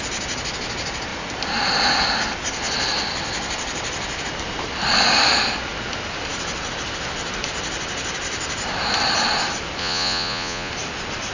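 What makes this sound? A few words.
breathing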